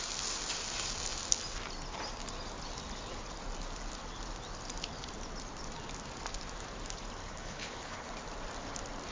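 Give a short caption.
Wood fire crackling with scattered sharp pops, overlaid in the first part by two long stretches of hissing as liquid is poured over the spit-roasting lamb carcass and onto the hot embers.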